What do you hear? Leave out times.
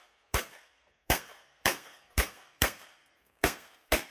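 CZ Shadow 2 pistol fired rapidly during a USPSA stage.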